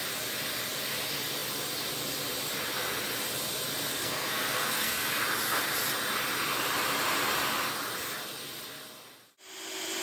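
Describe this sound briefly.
Trim router cutting into a wooden guitar body through a template, with a shop vacuum running alongside; a steady whine with a mix of motor tones.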